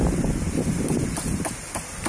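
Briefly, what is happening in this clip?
A black plastic plant pot being tipped and handled over a larger pot while potting soil rustles.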